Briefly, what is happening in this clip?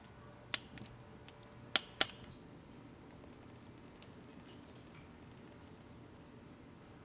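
Wood fire crackling in a Solo Stove Bonfire stainless-steel fire pit: sharp, irregular pops at uneven intervals.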